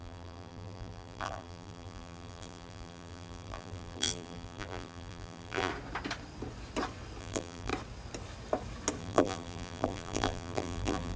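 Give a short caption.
Food frying in a nonstick wok while a spatula stirs it.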